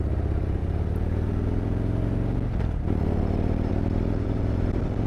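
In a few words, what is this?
motorcycle engine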